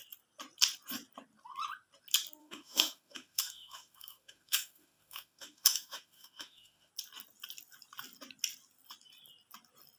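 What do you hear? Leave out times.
Close-miked eating by hand: wet chewing and crunching of egg curry with rice, with fingers mixing food on a steel plate. Irregular sharp clicks and smacks.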